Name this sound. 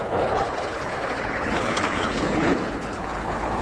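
vehicle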